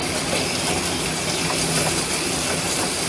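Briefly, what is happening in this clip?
Ridge gourd and egg stir-fry sizzling in oil in a pan, the gourd's water cooked off, while a wooden spatula stirs it with scattered scrapes and taps against the pan.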